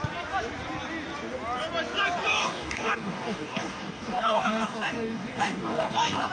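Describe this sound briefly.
Distant, untranscribed voices of football players and spectators calling out and talking, coming and going in spells, over a steady outdoor background, with a few short sharp knocks.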